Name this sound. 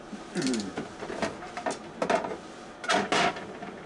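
refrigerator door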